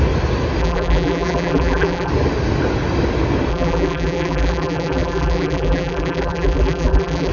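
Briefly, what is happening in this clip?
Freight train tank cars rolling past: a steady noise of steel wheels on the rails.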